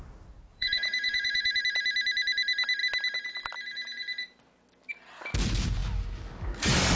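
A telephone ringer rings in a fast, warbling trill for about three and a half seconds and then stops. About five and a half seconds in, a loud rushing noise like a blast starts.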